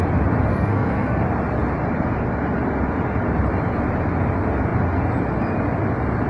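Steady background rumble and hiss with no distinct events, heaviest in the low end.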